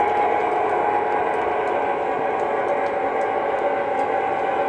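Proto-Sound 2.0 sound system in a Lionel Chessie U30C O gauge model locomotive playing a steady diesel engine rumble as the model rolls slowly, with faint irregular ticks from the wheels on the three-rail track.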